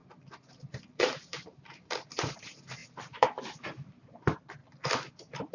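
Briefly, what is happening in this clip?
Cardboard hockey-card box being opened and its packs pulled out and torn open: irregular bursts of cardboard scraping, wrapper crinkling and tearing, with short pauses between them.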